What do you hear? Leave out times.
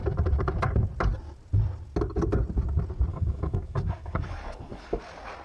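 Irregular knocks and thumps of flat-pack drawer panels being handled and fitted together during drawer assembly.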